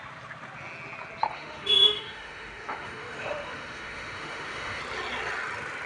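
A flock of sheep moving along a road: short bleats about one and two seconds in over steady outdoor noise, and a vehicle passing near the end.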